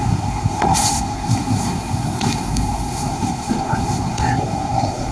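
A baseball smacking into a leather glove three times, spaced a second and a half to two seconds apart, as in a game of catch.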